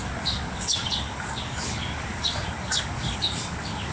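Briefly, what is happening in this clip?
Small birds chirping, many short high chirps, over a steady low rumble.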